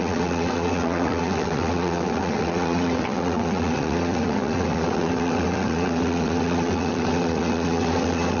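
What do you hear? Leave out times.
Diesel engine of a Volvo wheeled excavator running steadily as it works.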